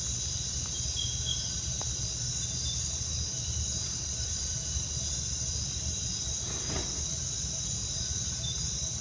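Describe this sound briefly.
Steady high-pitched chorus of night insects such as crickets, over a low steady hum, with a few faint clicks.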